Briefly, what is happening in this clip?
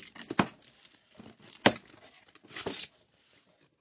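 Sealed trading-card packs and a hobby box being handled on a table.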